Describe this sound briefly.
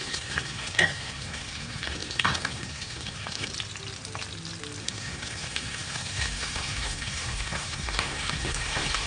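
Garlic, dried red chillies and curry leaves sizzling in hot oil for a tadka, stirred with a wooden spatula.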